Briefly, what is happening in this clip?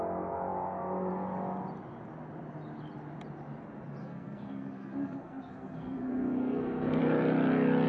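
Ginetta LMP3 race car's 5.0-litre Nissan V8 accelerating hard away.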